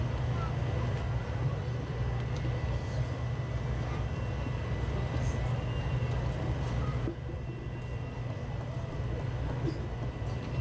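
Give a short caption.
A steady low rumble under an indistinct murmur of a church congregation, with a few faint clicks.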